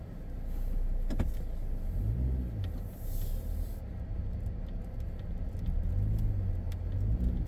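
Jeep engine running and tyres on a muddy dirt track, heard from inside the cab as the Jeep reverses and turns around; the engine note swells twice. A single sharp knock about a second in.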